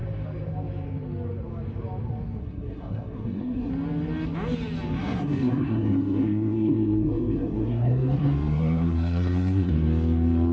BSB 2001 ... Superbikes ... warm up ... one point stereo mic to minidisk ... commentary ... sort of ...